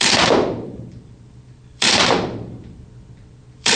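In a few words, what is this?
airsoft gun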